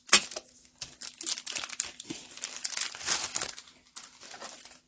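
Clear plastic bag crinkling and rustling as hands handle it and pull a small plastic part out, with a sharp click about a third of a second in. The rustling is densest in the middle and fades to a few faint crinkles near the end.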